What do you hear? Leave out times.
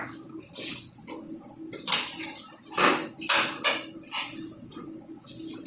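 A handful of short, sharp clinks and knocks at irregular intervals.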